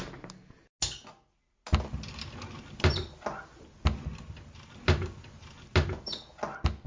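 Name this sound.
thud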